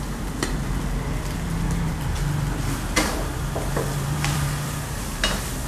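Rice and vegetables sizzling in a metal kadai over a gas flame as a metal spatula stirs and scrapes through them, with a few sharp knocks of the spatula against the pan.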